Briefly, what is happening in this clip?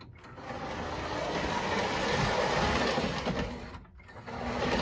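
Postwar Lionel O-gauge electric trains running on the layout's three-rail track: a steady whir of the motor with the wheels running over the rails.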